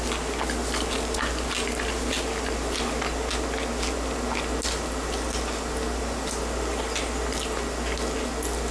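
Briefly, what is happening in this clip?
Close-miked chewing and biting of a blackened mahi mahi fish taco in a soft flour tortilla, with many scattered small mouth clicks and smacks. A steady low hum runs underneath.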